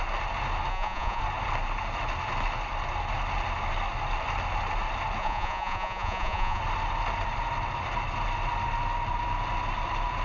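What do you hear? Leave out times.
B-Mod dirt-track race car's V8 engine running steadily at low speed, heard from inside the cockpit, with a high whine that slowly rises in pitch.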